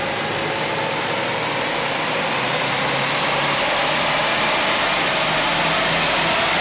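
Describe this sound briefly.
Subaru Impreza's flat-four engine running at high road speed on a chassis dyno, its tyres spinning the rollers, making a loud, steady rush.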